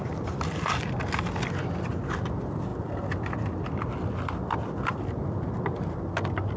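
Plastic blister pack of a Hot Wheels car crinkling and crackling as it is pulled open, with scattered sharp clicks, over a steady low background rumble.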